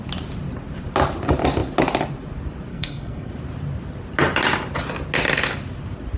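A pencil being sharpened: two bursts of short crunching scrapes, about a second in and again about four and a half seconds in.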